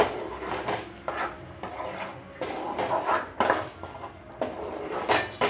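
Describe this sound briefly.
A spatula stirring thick spinach purée in a non-stick kadhai, scraping and knocking against the pan in irregular strokes.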